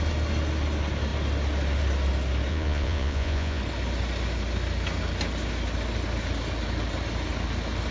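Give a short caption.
A large engine idling with a steady low rumble.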